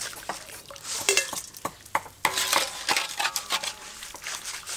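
Large wire-mesh strainer basket clinking and scraping against a metal wok and a steel bowl, a run of sharp metallic knocks, some ringing briefly in the middle, over the sizzle of chicken legs deep-frying in hot oil.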